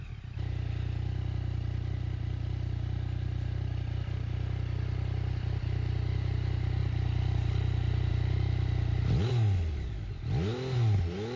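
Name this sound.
motorcycle exhaust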